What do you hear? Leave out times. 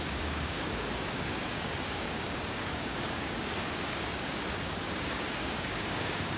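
Flood-swollen river rushing through rapids just below a bridge: a steady, loud rush of churning whitewater.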